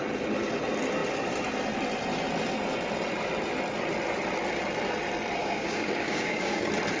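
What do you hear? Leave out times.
N gauge model train running on the layout.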